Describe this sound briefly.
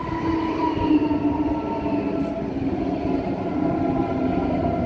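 Munich S-Bahn class 423 electric multiple units running past.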